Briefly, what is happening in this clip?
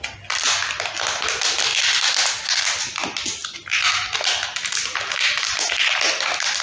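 Small plastic component packet crinkling and rustling in the hands as it is cut open with scissors.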